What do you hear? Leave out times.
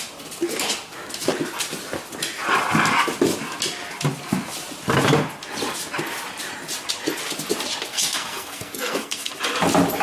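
Two dogs, a chocolate Labrador and a Treeing Walker Coonhound, playing tug-of-war with a toy: scuffling and clicking on a wood floor, with occasional dog whines and other brief dog vocal sounds.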